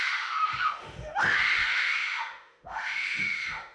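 A person screaming: three long, loud, high-pitched screams one after another, the first already under way and ending about a second in.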